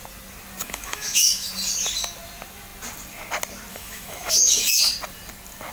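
Crinkling of a foil-lined paper food wrapper being handled, in two short bursts about one and a half and four and a half seconds in, with a few small clicks.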